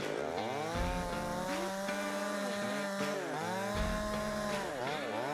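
Two-stroke chainsaw running at high revs and cutting. Its engine pitch drops and recovers several times as the chain bogs under load in the wood.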